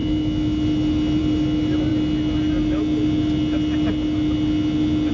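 Boeing 737-300's CFM56-3 turbofan engines heard from inside the cabin at climb power: a steady, loud roar with a strong constant hum and a fainter high whine.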